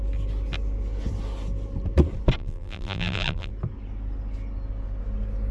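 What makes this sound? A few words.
fridge lid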